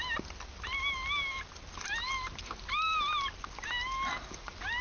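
Newborn puppy crying in high, mewing squeals, about six short cries that rise and fall in pitch, while its mother licks it clean just after birth.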